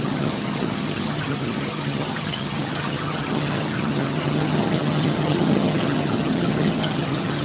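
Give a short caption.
Thunderstorm.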